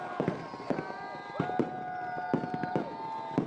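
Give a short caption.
A fireworks display going off.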